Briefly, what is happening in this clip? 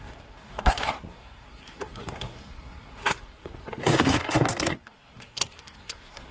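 Metal clinks and knocks of an adjustable spanner on a brass LPG filler fitting as the gas hose is tightened onto it: several sharp clicks.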